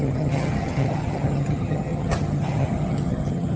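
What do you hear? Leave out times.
Outdoor night ambience of a town square: a steady low rumble of distant road traffic.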